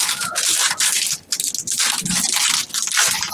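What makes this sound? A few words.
card packaging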